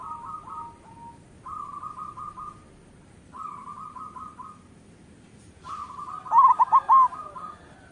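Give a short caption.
Zebra doves (perkutut) cooing: about six phrases of rapid staccato coos, the loud phrases ending in quick falling notes and two softer trilling phrases between them. The last phrase is the longest.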